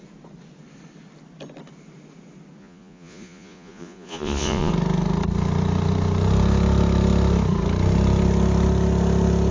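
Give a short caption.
Small Honda four-stroke outboard motor running and being revved up, while its propeller does not turn and the boat does not move.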